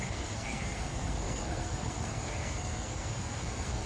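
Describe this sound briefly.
Steady outdoor background noise: a low rumble with a faint, steady high-pitched tone over it and a few faint short chirps.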